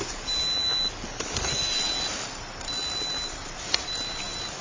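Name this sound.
car door chime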